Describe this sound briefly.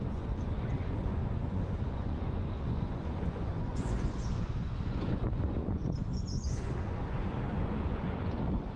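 Electric go-kart running on the track.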